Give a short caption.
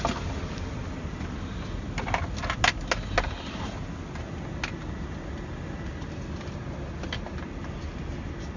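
Automatic car wash heard from inside the car: a steady low rumble of the wash equipment and water on the body.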